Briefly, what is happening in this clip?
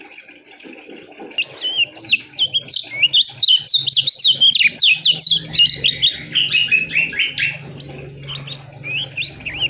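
A caged kecial kuning, a yellow white-eye, singing loudly in repeated bursts of fast, tightly packed chirps.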